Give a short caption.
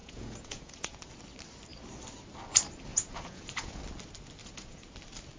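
Northern cardinals and sparrows pecking and cracking seed on a ledge close by: a steady scatter of sharp, irregular clicks and taps of beaks on seed, with a few brief high chirps.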